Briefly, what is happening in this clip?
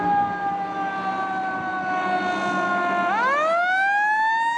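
Fire engine siren wailing.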